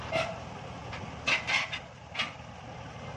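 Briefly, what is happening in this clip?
Shibaura SD 2200 tractor's diesel engine running steadily under load as the tractor drives along.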